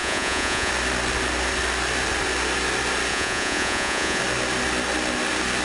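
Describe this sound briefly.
Align T-Rex 600ESP electric RC helicopter in flight, heard from a camera on its airframe: steady whine of the motor and drive gears over the noise of the spinning rotor.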